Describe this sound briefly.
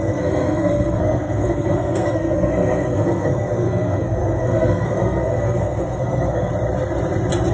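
Homemade waste oil burner running, its flame burning in the burner pot with a 240 V boiler fan blowing air in.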